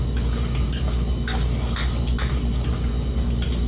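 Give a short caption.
Plastic forks clicking and scraping against a glass bowl of spaghetti, in light irregular clicks over a steady low hum.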